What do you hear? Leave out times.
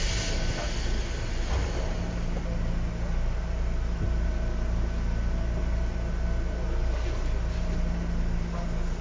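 A Sangi Railway 101-series electric multiple unit running along the line, heard from on board: steady traction-motor hum and wheel-on-rail noise.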